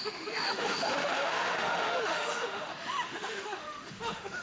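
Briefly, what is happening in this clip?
An audience laughing.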